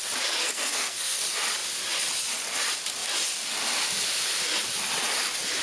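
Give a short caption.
Rakes scraping and crackling through dry fallen leaves on pavement in quick, irregular strokes, with wind on the microphone.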